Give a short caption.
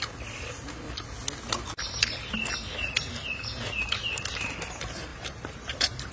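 Close-up eating sounds: sharp crunching bites of raw cucumber and chewing of braised pork, in many quick clicks.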